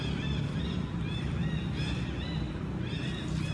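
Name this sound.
animal calls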